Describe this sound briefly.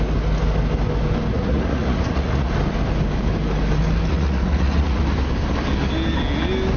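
Freight train of tank cars and other freight cars rolling past close by: steady wheel and rail rumble with clickety-clack over rail joints and a faint wheel squeal now and then.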